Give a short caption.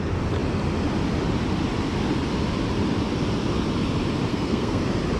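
Steady rush of river water pouring over a low-head dam and churning white below it.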